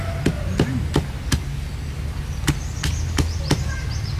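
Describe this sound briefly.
Wooden pestle pounding fresh chili, garlic, galangal and lemongrass in a clay mortar.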